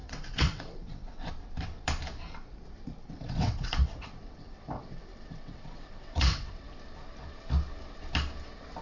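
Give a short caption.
Knife dicing a carrot on a stone cutting board: an irregular run of sharp taps as the blade strikes the stone.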